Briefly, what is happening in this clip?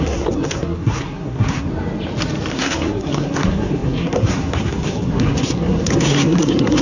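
Paper being handled, folded and creased by hand, rustling and crinkling, with short irregular clicks and scrapes throughout.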